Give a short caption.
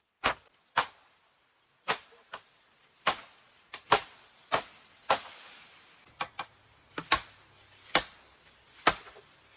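Machete chopping into bamboo stalks.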